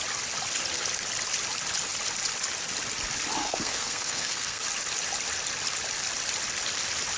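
Small forest stream trickling steadily.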